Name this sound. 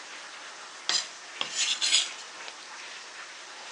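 kitchen utensils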